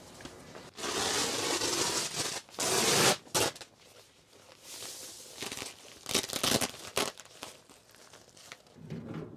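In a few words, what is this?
plastic bag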